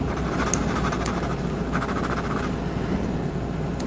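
Coloured pencil shading lightly on paper: faint, rapid back-and-forth scratching that stops about two-thirds of the way through.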